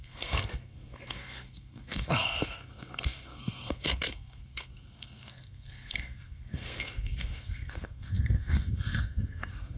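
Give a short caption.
Spade digging in stony soil.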